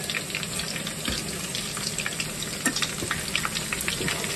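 Meatballs frying in olive oil in a stainless steel pan: a steady sizzle with many small crackles and pops, the meatballs just about done.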